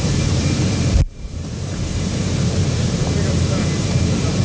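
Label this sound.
jet engine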